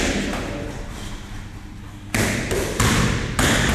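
Boxing gloves smacking focus mitts during pad work: one punch at the start, then a quick combination of four punches about two and a half seconds in, each smack with a short echo.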